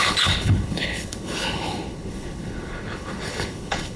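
A few brief rubbing and handling noises in the first second, then quiet, steady room tone.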